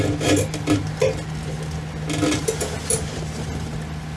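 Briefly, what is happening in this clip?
Scattered plastic clicks, knocks and rustling as a fuel pump module is worked up and out of a car's fuel tank, over a steady low hum.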